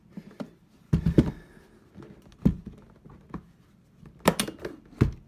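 Handling noises of a hard leather briefcase on a workbench: several sharp knocks and thumps as the case is moved and its lid opened, the loudest about a second in and again about four seconds in, with soft cloth rubbing between them.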